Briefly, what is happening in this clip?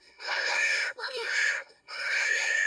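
A toddler crying in about four long, loud wails, each rising and falling in pitch.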